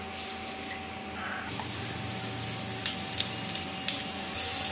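Mustard seeds and urad dal frying in hot sesame oil in a small tempering pan: a steady sizzle that grows louder about one and a half seconds in and again near the end, with a few faint pops as the mustard seeds begin to splutter.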